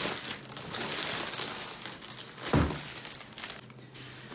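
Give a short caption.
Clear plastic sleeve crinkling and stiff paper rustling as a rolled diamond painting canvas is slid out and handled.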